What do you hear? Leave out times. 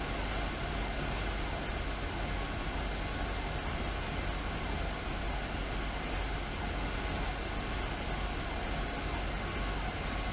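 Steady in-cab running noise of a Pierce Velocity fire engine at highway speed: its 470 hp Detroit Series 60 diesel, tyres and wind together give a continuous low rumble.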